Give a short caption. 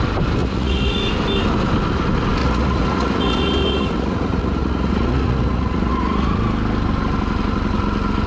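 Motorcycle engine running with wind and road noise as the bike rides along and slows to a stop.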